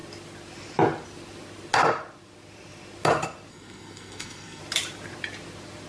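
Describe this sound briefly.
Eggs cracked against the rim of a ceramic bowl: a few sharp knocks, three of them loud.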